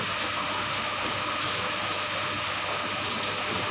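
Steady hiss of running aquarium water from the tank's filter and aeration, even throughout with a faint high tone under it.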